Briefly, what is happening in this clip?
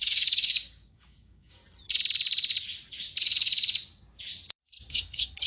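A prinia singing.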